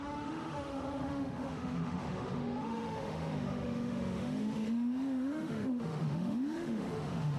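Rock bouncer buggy's engine revving hard under load on a hill climb, its pitch swinging up and down with the throttle, with the quickest rises and falls near the end.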